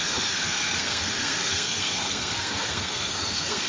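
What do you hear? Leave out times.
High-pressure water jet hissing steadily as it blasts through the mesh of a ship's sea chest strainer basket, cleaning it.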